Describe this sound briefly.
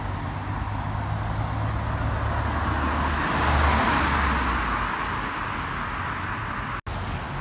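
Road traffic with cars passing by, a steady tyre and engine noise that swells with each vehicle.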